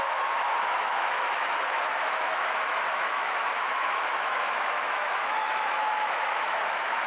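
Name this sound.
audience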